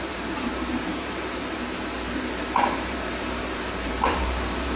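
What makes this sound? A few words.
RC transmitter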